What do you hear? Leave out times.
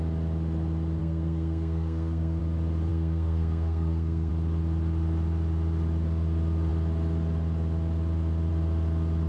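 Single-engine high-wing light aircraft's piston engine and propeller droning steadily in flight.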